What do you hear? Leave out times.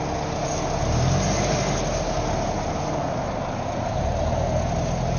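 Subaru Legacy GT's flat-four engine running at low revs as the car drives slowly over a rutted dirt and grass trail, heard from inside the cabin, with the engine hum shifting a little in pitch over a steady rumble of tyres and body.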